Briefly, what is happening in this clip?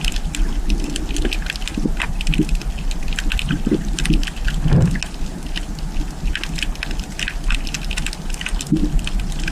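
Underwater reef crackle: a dense, irregular patter of sharp clicks, typical of snapping shrimp on a coral reef.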